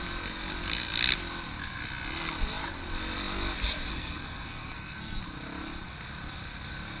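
Dirt bike engine running while the bike is ridden across sand, its pitch rising and falling with the throttle, with a few brief thumps.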